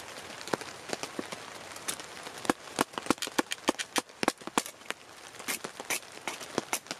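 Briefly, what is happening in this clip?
Raindrops striking a stretched tarp.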